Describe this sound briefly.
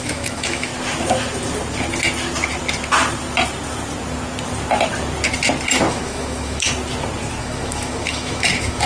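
Light, irregular metallic clicks and taps from a small metal tool working at the motor shaft of an opened electric blower, fitting a small ring cut to size onto the shaft. A faint steady hum runs underneath.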